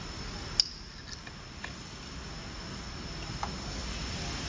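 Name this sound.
metal clicks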